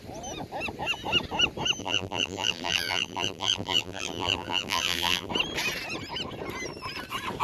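Gulls calling in a fast run of repeated yelping calls, about four a second, as they squabble over food, followed by harsher squawks in the second half.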